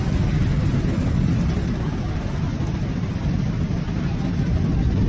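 Heavy rain pouring steadily, heard as a dense, deep rushing noise without a break.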